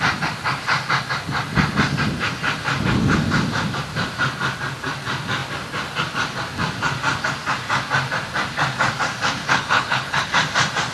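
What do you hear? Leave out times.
Victorian Railways K class 2-8-0 steam locomotive approaching under steam, its exhaust beating in a steady rhythmic chuff that grows gradually louder as it nears.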